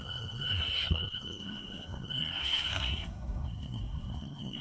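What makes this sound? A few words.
RC car motor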